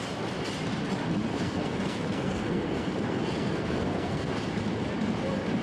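Loaded container wagons of a freight train rolling past, a steady loud rumble of steel wheels on the rails with clickety-clack as the wheels cross rail joints.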